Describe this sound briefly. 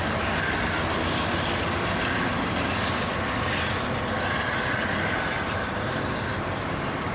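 Freight train rolling on the rails, a steady rumble of wheels and cars that slowly fades.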